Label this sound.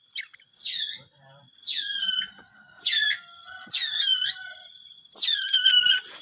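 otter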